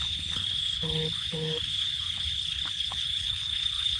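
Steady, high-pitched chirring of crickets, with two short frog croaks about half a second apart roughly a second in.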